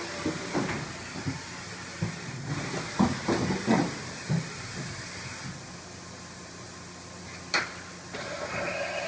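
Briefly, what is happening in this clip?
OKK VM-5 III vertical machining center running, with a steady low hum throughout and scattered clicks and knocks from the moving head and table.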